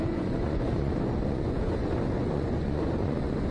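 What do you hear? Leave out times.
Sport motorcycle riding at speed, with heavy wind rush on the microphone over the engine's steady note, which rises and falls slightly with the throttle.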